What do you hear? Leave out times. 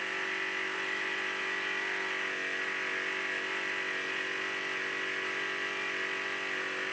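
Microcosm model steam engines running steadily at speed on live steam.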